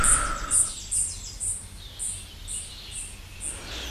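Meadow ambience: a cricket-like insect chirping high and evenly, about twice a second, with a soft rush of noise in the first second.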